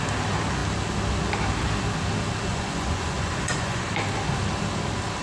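Dough balls frying in hot oil, a steady even sizzle, with a few light clicks of a metal spoon against the pan, the clearest two about half a second apart past the middle.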